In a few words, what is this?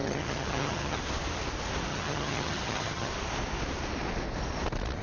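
wind noise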